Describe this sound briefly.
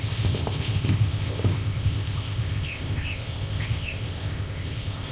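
A steady low hum.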